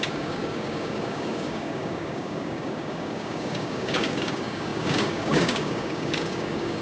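Inside a moving Scania OmniDekka double-decker bus: steady engine and road noise, broken by brief knocks and rattles from the body and fittings. The loudest knock comes about five and a half seconds in.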